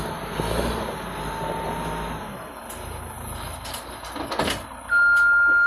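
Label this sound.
backhoe loader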